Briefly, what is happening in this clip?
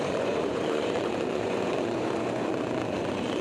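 Moto Morini 350 V-twin racing motorcycle engine under hard acceleration.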